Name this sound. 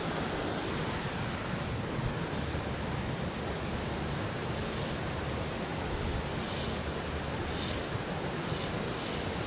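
waterfall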